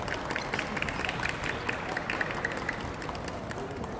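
Audience applauding: many quick, irregular hand claps, starting suddenly and thinning out slightly toward the end.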